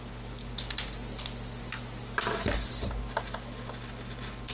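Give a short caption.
Small handling noises at a wooden desk: scattered clicks and light knocks of needle-nose pliers and earphone cable.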